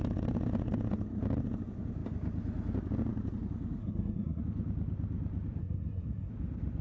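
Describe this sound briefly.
Triumph Scrambler 1200 XC's 1200 cc parallel-twin engine running under way.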